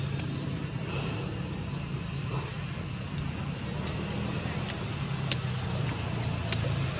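Steady low background rumble with a few faint, sharp clicks.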